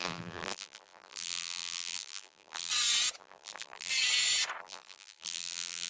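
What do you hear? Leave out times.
Cordless jigsaw cutting through plywood.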